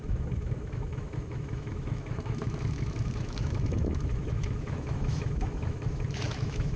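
Wind buffeting the camera microphone in a steady, fluttering low rumble, with a few faint clicks and knocks.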